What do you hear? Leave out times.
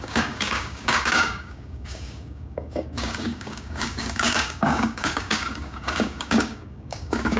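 Cardboard packaging and plastic outlets being handled as they are unboxed: irregular clicks, taps and scrapes, with a few sharper knocks.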